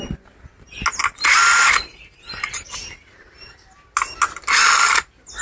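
Cordless drill run in two short bursts of about a second each, roughly three seconds apart, its motor whining at a steady pitch.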